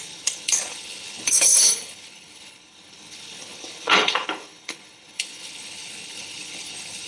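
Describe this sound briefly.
Irregular kitchen handling clatter: a metal spoon clinking and scraping on a ceramic plate, and spice jars and a plastic tub being opened, shaken and set down, in short clusters of clicks and taps with a faint hiss between them.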